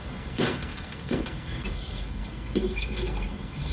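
Metal parts of a valve spring compressor clicking and tapping against a valve spring and retainer on a shovelhead cylinder head while the keepers are being set. One sharp click comes about half a second in, then a couple of lighter clicks and faint scattered ticks.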